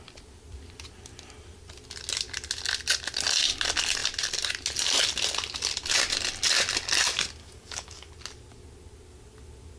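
Upper Deck hockey card pack wrapper being torn open and crinkled by hand: a run of crackling tears and crinkles from about one and a half seconds in until nearly seven and a half seconds in.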